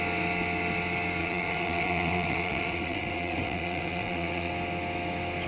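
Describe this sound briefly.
Mariner 15 hp outboard motor running steadily, driving a 14.5-foot flats skiff along at cruising speed, with wind noise.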